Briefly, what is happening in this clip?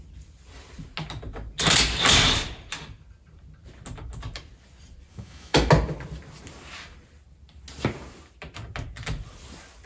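Metal hand tools clinking and knocking against a hydraulic cylinder clamped in a bench vise and against the wooden workbench: a few sharp clanks.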